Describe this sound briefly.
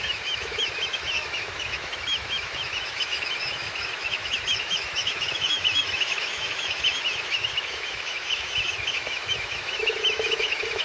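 A large flock of birds calling at once: a dense, steady chorus of many overlapping high calls.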